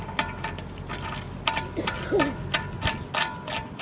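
Steel lug bolt being turned by hand into the wheel hub through a steel space-saver spare wheel: a quick, irregular run of light metallic clicks with a faint ring.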